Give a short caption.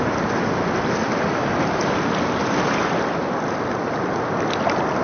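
Steady rushing wash of sea surf, with faint crackles scattered through it.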